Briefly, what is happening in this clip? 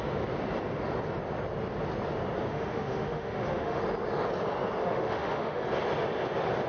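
New York City Subway train running past in an underground station: a loud, steady rumble of steel wheels on the rails.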